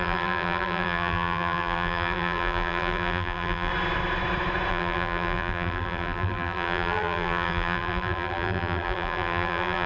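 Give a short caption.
DJI Phantom quadcopter's four electric motors and propellers whining steadily, the whole set of tones wavering in pitch now and then as the drone manoeuvres. It is heard up close through a GoPro riding on the drone in its hard case.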